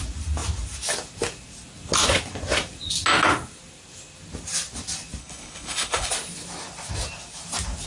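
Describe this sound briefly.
Cloth rag rubbing over the metal vise and a crank-web blank, with a few knocks as the metal blank is handled in the vise.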